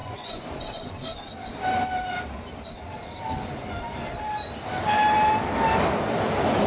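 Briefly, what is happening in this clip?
LDH1250 diesel-hydraulic locomotive passing close by at low speed, its engine running and wheels rolling on the rails.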